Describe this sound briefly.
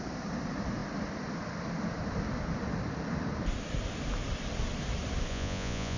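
Steady rushing roar of a waterfall.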